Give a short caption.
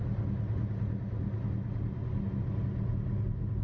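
Chevelle's 454 big-block V8 idling steadily with a deep, even exhaust note.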